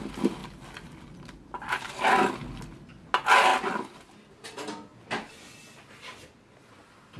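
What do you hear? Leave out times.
Embers and ash being raked across the floor of a wood-fired bread oven with a long-handled rake, in irregular scraping strokes.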